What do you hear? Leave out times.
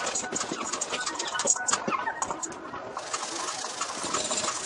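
Sandpaper rasping by hand over a primed Mazda RX-7 bumper in a continuous scratchy hiss, with a few brief pauses as the strokes stop and restart.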